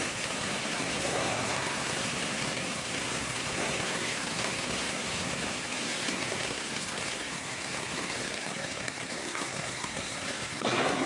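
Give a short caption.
Homemade set of ground fireworks (fountains and Bengal torches) burning with a steady rushing hiss.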